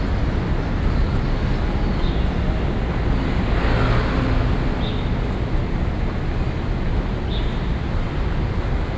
Ln., Sec., Heping E. Rd., Da’an Dist., Taipei City - walking in the Street
walking in the Street
Da’an District, Taipei City, Taiwan, 28 July 2015